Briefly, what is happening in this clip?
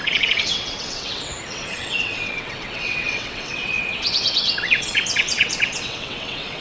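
Several birds chirping and trilling, with quick repeated notes and a few short whistles, over a steady hiss of forest ambience.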